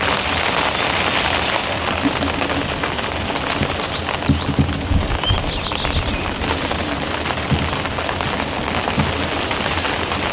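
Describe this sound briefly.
Steady rain pattering, with many small raindrop ticks. A few faint, short chirps of small birds come through above it.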